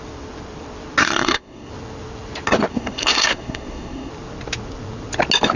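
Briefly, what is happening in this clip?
Spatula scraping and tapping against a metal baking pan and glass mixing bowl full of batter.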